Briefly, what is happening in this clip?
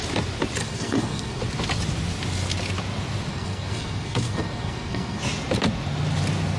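Scattered clicks, taps and light rattles of hard plastic as a Toyota RAV4 power window master switch panel is handled and pressed back into the door armrest, over a steady low hum.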